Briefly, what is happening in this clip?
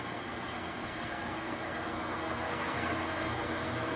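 Fortuna universal grinder's main OD grinding-wheel motor running, the wheel spinning free without cutting: a steady, quiet hum and whir that grows slightly louder.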